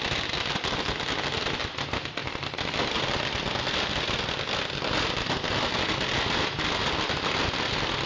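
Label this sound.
firecrackers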